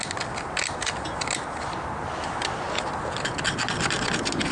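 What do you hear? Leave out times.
Makita cordless drill spinning a wire wheel brush against a Honda B-series engine block: a steady whine with grinding.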